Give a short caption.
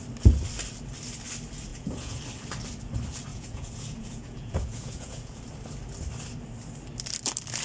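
Plastic snack wrappers and bags crinkling and rustling as packets are handled and packed into a cardboard box.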